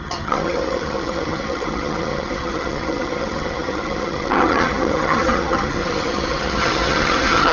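Home printer starting up and printing: a faint steady hum begins about half a second in, and from about four and a half seconds on come several clunks and clicks of the paper feed, the loudest near the end.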